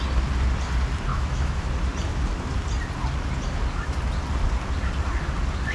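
Steady rain falling in a garden, drops pattering on a wet table and leaves, over a steady low rumble. A few short bird chirps come through, one near the start and another about five and a half seconds in.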